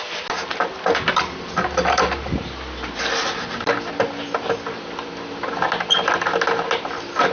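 Thin wooden strips being pressed into a curve and clamped with steel C-clamps on a wooden workbench: light wooden knocks, clicks and scraping, the sharpest knocks about one to two seconds in and another run of clicks near the end.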